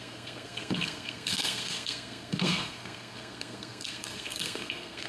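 Metal forks clinking and scraping against ceramic plates while eating: a handful of light, separate clinks, the loudest a little under halfway through.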